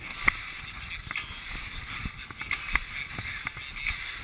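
Skis sliding and scraping over wind-packed, crusty snow, a steady hiss, with a few sharp clicks and knocks; the loudest comes about half a second in and another near three seconds.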